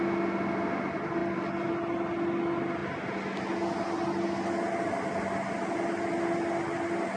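Fishing boat's deck machinery running steadily while the net is hauled: a low hum and hiss with a whining tone that drops out briefly every second or two.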